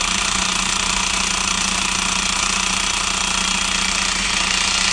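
Elna Explore 240 sewing machine, covers off, running steadily at speed.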